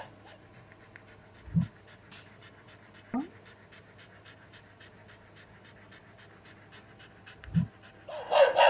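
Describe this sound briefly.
A dog panting steadily.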